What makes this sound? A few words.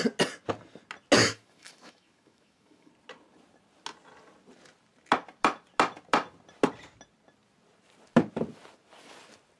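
mallet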